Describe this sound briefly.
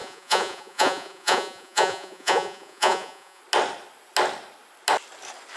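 A tool striking wood over and over.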